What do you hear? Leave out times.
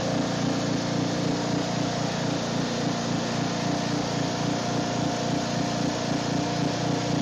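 Riding lawn mower engine running steadily at speed under load as the mower drives through shallow water.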